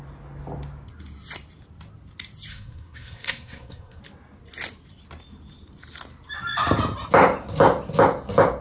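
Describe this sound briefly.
Kitchen knife chopping onion on a wooden cutting board.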